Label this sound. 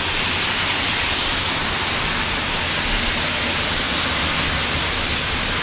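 rain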